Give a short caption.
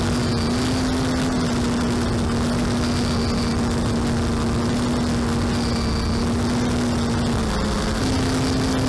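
Onboard recording of a small electric model aircraft's motor and propeller.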